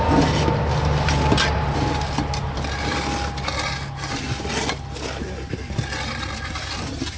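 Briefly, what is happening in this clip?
Several shovels digging into loose soil and tipping it into a grave.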